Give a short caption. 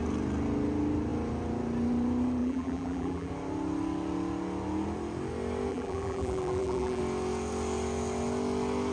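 Square-body Chevrolet pickup's engine working at high revs under load while dragging a weight-transfer pulling sled.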